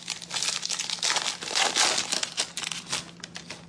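Wrapper of a 2018 Topps Series 2 baseball card pack being torn open and crinkled by hand, a run of crackling that is loudest about two seconds in.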